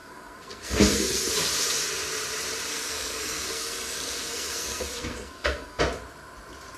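Kitchen tap turned on and water running into a plastic jug with a steady hiss for about four seconds, then shut off. Two short knocks follow near the end.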